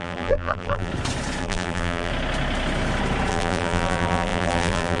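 Compact loader tractor's engine running steadily and pulling a little harder from about a second in as the tractor drives off through brush. A few short high chirps come in the first second.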